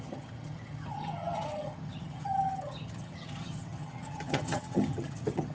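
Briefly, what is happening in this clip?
Puppies at play.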